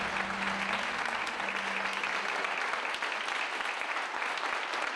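A group of men applauding, with dense steady hand-clapping.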